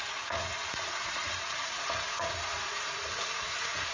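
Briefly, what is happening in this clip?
Chopped onions sizzling in hot oil in a stainless steel pot, stirred with a wooden spoon that scrapes and knocks against the pot.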